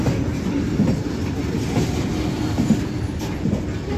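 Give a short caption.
Loaded BOXN open freight wagons rolling past close by: a steady rumble of wheels on rail with irregular clacks and knocks as the wheels cross the rail joints.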